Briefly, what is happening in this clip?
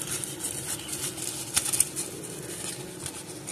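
Baseball cards being thumbed through by hand: faint sliding of card stock against card stock, with a scatter of soft, irregular flicks and clicks as cards are moved across the stack.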